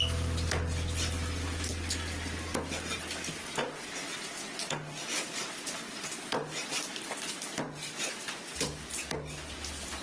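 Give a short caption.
Cleaver chopping through raw chicken pieces on a wooden chopping board.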